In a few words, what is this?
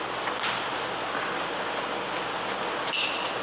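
soccer ball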